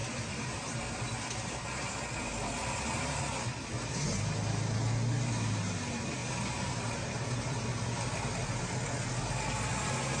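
Engine of a heavily loaded logging truck running as it crawls through mud, with a steady low hum. It swells louder for a second or two about four seconds in.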